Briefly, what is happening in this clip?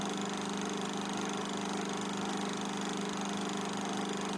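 Old film projector running: a steady mechanical hum with a strong low tone under a hiss.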